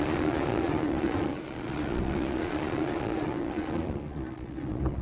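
Storm-force wind and heavy rain making a loud, steady rush, with wind buffeting the microphone; it eases a little after about four seconds.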